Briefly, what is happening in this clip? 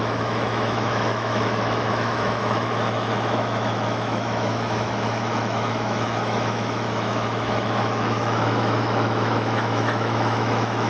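International Harvester 1256 tractor's turbocharged six-cylinder diesel running steadily under load while it pulls a Gehl discbine cutting hay, heard from the operator's seat.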